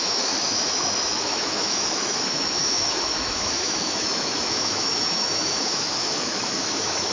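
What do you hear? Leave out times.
Steady outdoor ambience: a continuous high-pitched insect drone that wavers slightly, over an even rushing noise.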